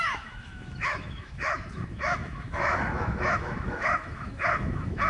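A dog barking over and over, about two barks every second, after a loud high cry that rises and falls at the very start.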